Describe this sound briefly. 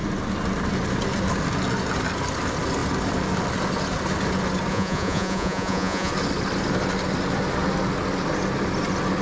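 A truck engine running steadily while it tows a recovered car.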